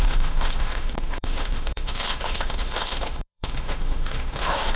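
Foil trading-card pack wrapper being ripped open by hand, crinkling and tearing in irregular crackles.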